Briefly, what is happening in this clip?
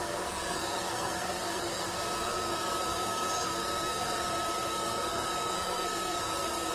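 Atezr P20 diode laser engraver running idle just after power-up.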